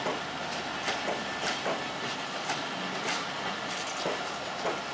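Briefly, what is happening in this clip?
Passenger coaches of an intercity train rolling slowly past close by: a steady rolling rumble and hiss from the wheels on the rails, broken by frequent sharp clacks as the wheels cross rail joints.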